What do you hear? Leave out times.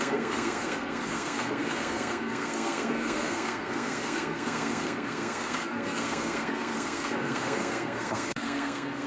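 Airwren LED UV flatbed printer running a print job, its printhead carriage shuttling back and forth over the bed.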